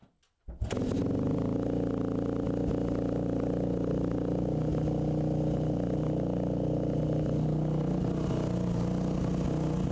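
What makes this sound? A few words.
motorcycle engine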